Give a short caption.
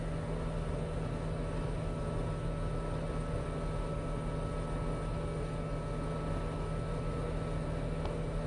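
Kubota M6040 tractor's four-cylinder diesel engine running at a steady speed. It makes an even drone with a thin steady high tone over it.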